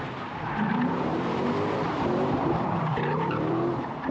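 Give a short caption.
A car sliding under power with its tyres spinning and squealing. The engine's revs swing up and down over and over.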